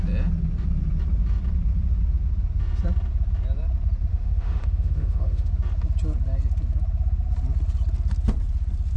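Truck engine running, heard inside the cab: a steady low rumble with an even pulse as the lorry slows and stops at a gate, with one sharp click a little before the end.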